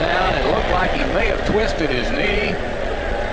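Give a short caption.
A man talking: television sports commentary, over a steady low hum.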